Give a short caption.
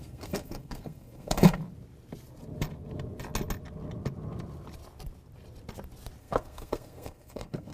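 Plastic oil filter housing being set down onto a Chrysler 3.6 V6 engine block.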